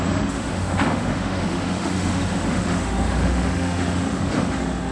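Caterpillar 365C hydraulic excavator working, its big diesel engine running under load, with a few sharp knocks. It starts abruptly just after the beginning and cuts off shortly before the end.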